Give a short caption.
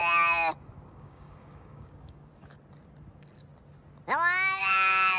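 A cat yowling in long, drawn-out calls.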